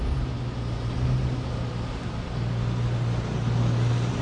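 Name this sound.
car engine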